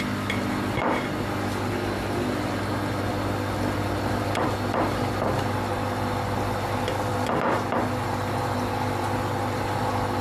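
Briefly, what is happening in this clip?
A knife clicking and tapping against a ceramic plate while cooked chicken is cut into chunks: a handful of sharp, scattered clicks.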